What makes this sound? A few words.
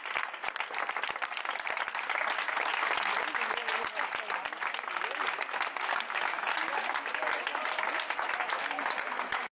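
applause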